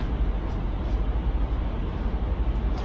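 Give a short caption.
Room tone: a steady low hum and hiss.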